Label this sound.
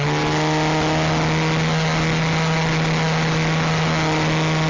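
model plane engine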